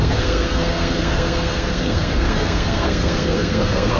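Pedestrian street ambience: a steady low hum of motor vehicles, with faint voices of passers-by.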